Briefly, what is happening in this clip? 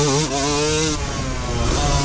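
2003 Yamaha YZ125's single-cylinder two-stroke engine at full riding revs, its pitch climbing and dropping again and again as the throttle is opened and rolled off.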